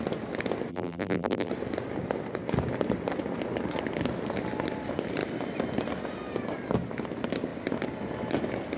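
Many fireworks and firecrackers going off all over a city at once: a dense, unbroken crackle of bangs near and far, with a short whistle about six and a half seconds in.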